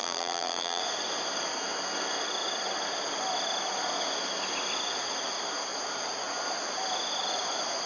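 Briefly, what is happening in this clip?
Insect chorus in waterside vegetation.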